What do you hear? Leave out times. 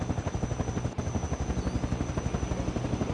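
Helicopter running steadily, its rotor giving a rapid even chop over a constant engine drone, with a steady high whine above.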